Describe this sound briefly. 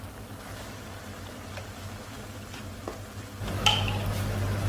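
Minced beef and onions sizzling in a pan, with a low steady hum underneath.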